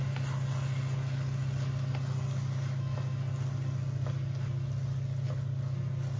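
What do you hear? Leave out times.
Wooden spatula scraping and knocking against a nonstick wok as noodles are tossed in a stir-fry, a few sharp clicks over a steady low hum.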